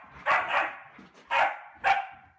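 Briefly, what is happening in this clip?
Dog barking repeatedly in play.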